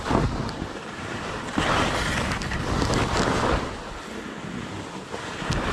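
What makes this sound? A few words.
skis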